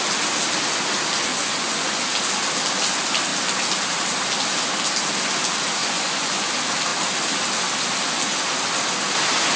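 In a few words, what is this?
rain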